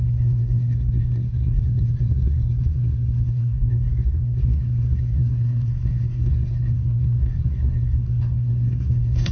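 Colored pencil scratching on paper in quick small strokes, shading in a box on a paper savings tracker, over a steady low electrical hum.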